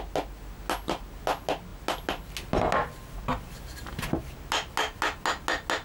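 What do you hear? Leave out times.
Rubber mallet tapping a new wooden handle into a steel lump hammer head.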